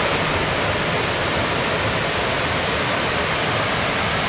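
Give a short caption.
Steady outdoor rushing noise, an even hiss with no distinct events.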